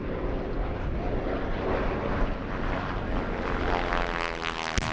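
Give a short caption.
Propeller-driven warbirds with radial engines, flown as Japanese aircraft replicas, pass overhead with a droning engine note whose pitch slides down as one goes by and climbs again as another approaches.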